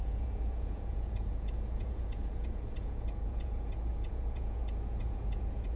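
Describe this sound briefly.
Inside a semi truck's cab at road speed: the engine and road noise make a steady low rumble.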